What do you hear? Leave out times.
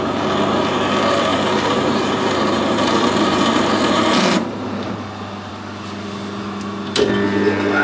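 Metal lathe screw-cutting a BSP thread in a brass fitting with a single-point tool: a steady motor hum.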